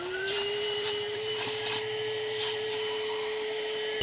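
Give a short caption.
Handheld car vacuum cleaner switching on.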